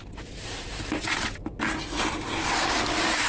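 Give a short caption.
Hands squeezing and kneading wet, gritty crumbled-concrete paste in a plastic bucket: a continuous run of irregular gritty crunches, squelches and sharp little cracks.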